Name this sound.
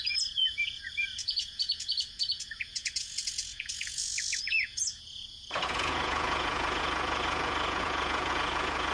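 tractor engine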